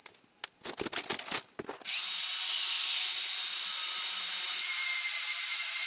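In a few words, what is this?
rotary tool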